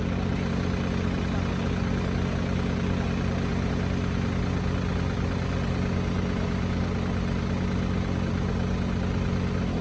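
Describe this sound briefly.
Ford and John Deere tractor engines running hard under load as the two tractors pull against each other, a steady, even engine note.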